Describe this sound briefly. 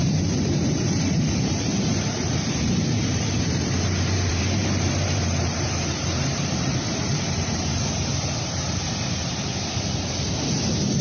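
Heavy rain falling steadily, with traffic passing on the wet road.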